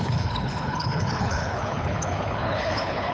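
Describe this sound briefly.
Basketball being dribbled on a hardwood gym floor.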